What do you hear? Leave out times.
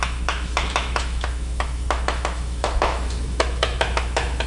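Chalk writing on a chalkboard.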